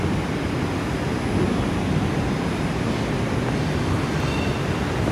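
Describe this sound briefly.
Steady rumble and noise of an R142 subway car running through the tunnel, heard from inside the car.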